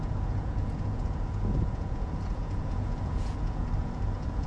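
Steady low rumble of outdoor background noise with a faint, thin steady whine, and a soft thump about one and a half seconds in.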